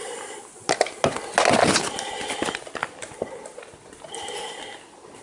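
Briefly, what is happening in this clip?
Close rustling and crinkling as the camera is handled in the dark near a dog, with several sharp clicks and knocks.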